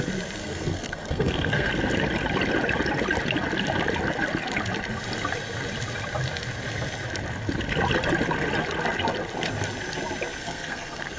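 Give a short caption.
Underwater sound of a scuba diver breathing through a regulator.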